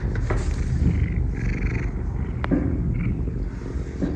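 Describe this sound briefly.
Domestic cat purring steadily, close to the microphone, while being poked and handled. A few soft taps and rustles come through over the purr.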